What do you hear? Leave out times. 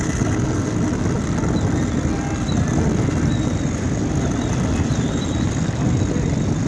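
Steady city street traffic: a continuous low rumble of car and motorbike engines running on the road.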